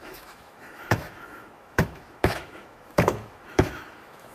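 About five sharp knocks at irregular spacing, from a hand pushing and tapping a Jeep Wrangler TJ soft top's frame into place.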